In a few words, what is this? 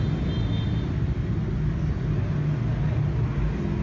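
traffic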